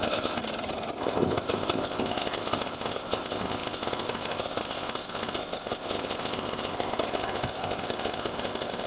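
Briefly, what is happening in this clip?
Enduro dirt bike engine running under load, its revs rising and falling with throttle and gear changes.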